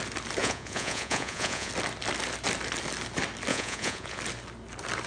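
Zip-top plastic bag being shaken, crinkling and rustling irregularly as the flour and buttermilk-dipped onion rings inside are tossed to coat them.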